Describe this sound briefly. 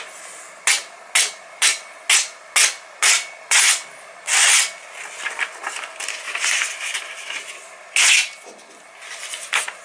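Cleaver blade slicing through a sheet of paper.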